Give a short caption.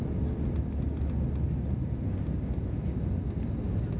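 Airliner cabin noise as the jet rolls on the runway after landing: a loud, steady low rumble of engines and wheels.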